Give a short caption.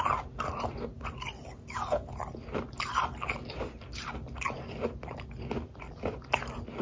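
A person chewing a mouthful of powdery, slushy ice close to the microphone: a steady run of quick, irregular crunches.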